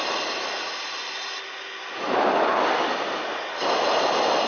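Steady rushing noise over an aircraft radio intercom, with two louder surges of hiss, one about two seconds in and one near the end that cuts off abruptly.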